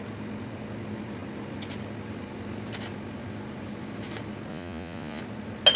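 A steel tumbler pressed down through rolled dough onto a marble counter, making a few soft taps as rounds are cut, over a steady background hum. Near the end comes one loud, sharp metallic clink with a brief ring as the steel tumbler knocks against the marble.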